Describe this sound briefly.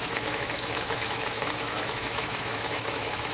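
Thick tomato and onion masala sizzling in a non-stick pan.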